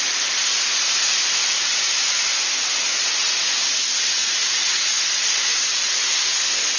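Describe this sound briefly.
Compressed-air paint spray gun hissing steadily as it sprays paint onto a car body.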